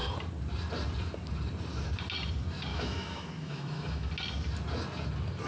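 Cable machine in use: a few faint, scattered clicks and clinks over a low, steady hum of room noise.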